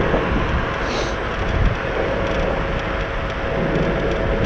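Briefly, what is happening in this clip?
Steady rumble of riding a Xiaomi Mi Pro 2 electric scooter along a street: wind buffeting the microphone and tyre-on-road noise, with a faint steady whine underneath.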